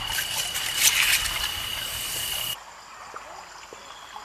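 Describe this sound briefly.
River ambience from a drift boat: light water sounds under a steady high-pitched tone with scattered ticks.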